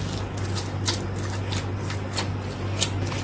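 Hands punching down and kneading soft, sticky risen yeast dough in a glass bowl: irregular soft clicks and handling noises, over a steady low hum.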